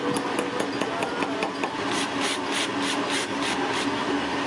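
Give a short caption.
Power driver running, driving a screw through a steel angle bracket into a plastic wall plug set in a hole drilled in granite. Its motor hums steadily.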